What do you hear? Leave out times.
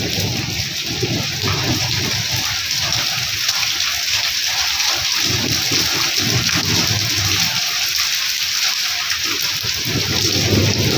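Heavy rain pouring steadily, with low rumbles of thunder swelling and fading several times.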